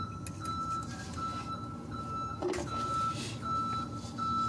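A reversing alarm beeping: one steady high tone repeating about once every three quarters of a second. A sharp click about two and a half seconds in.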